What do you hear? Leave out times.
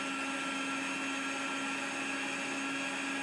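Electric stand mixer running, its wire whisk beating thin cake batter in a steel bowl.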